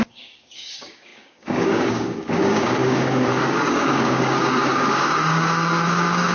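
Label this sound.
blender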